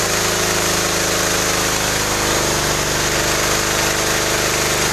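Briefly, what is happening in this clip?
Engine-driven portable circular-saw sawmill running steadily while its saw blade cuts through a log, the engine's drone mixed with the noise of the blade in the wood.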